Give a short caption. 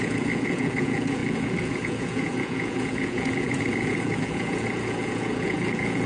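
Food processor motor running continuously, its blade mixing pie-crust dough until the dough gathers into a ball. The sound is steady.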